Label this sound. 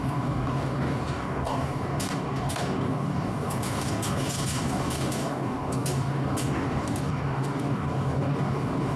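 NVR case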